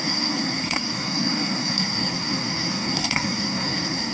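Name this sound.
computer mouse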